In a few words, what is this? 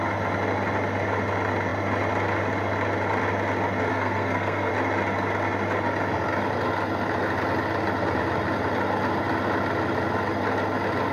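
milling machine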